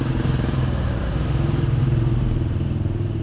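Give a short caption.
A motor vehicle passes on the street.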